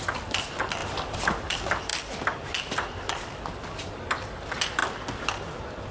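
Table tennis ball being struck back and forth in a rally: sharp ticks of the celluloid ball on the rubber bats and the table, a few every second.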